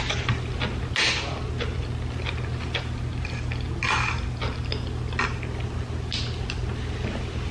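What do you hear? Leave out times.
Metal fork clinking and scraping on a dinner plate in a series of sharp, irregular clicks.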